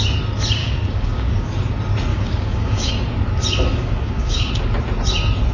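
A bird chirping in short, high, downward-sliding notes, mostly in pairs with gaps between, over a faint steady low hum.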